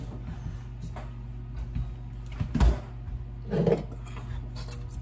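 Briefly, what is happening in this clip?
Wire whisk scraping rapidly around the bottom and sides of a metal pot, stirring a creamy milk sauce.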